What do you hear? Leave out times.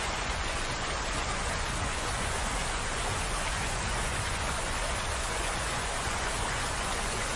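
Steady, unbroken rain-like hiss of soothing noise for a colicky baby.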